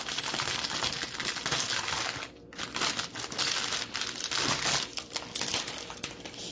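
Plastic packets of diamond-painting drills crinkling as they are handled and sorted through, with a brief pause a little under two and a half seconds in, then dying away near the end.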